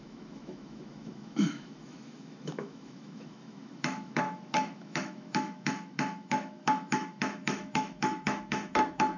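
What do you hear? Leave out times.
Small sledgehammer striking the hub of a Jeep 4.0 inline-six's harmonic balancer, driving it onto the crankshaft. Two single knocks.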